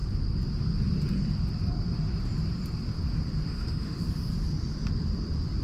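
Insects singing in one steady, high-pitched drone over a low rumble.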